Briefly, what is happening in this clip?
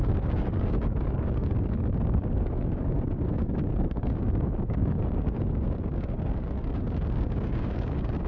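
Steady wind buffeting the microphone, an even low rumbling noise with no change in level.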